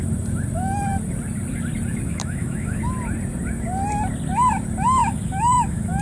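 Baby macaques calling: short, thin rising chirps repeat through, then in the last two seconds a run of five louder arched cries, each about a third of a second long.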